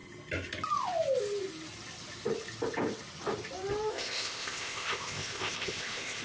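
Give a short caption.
Water poured from a jug into a pot of boiling peas.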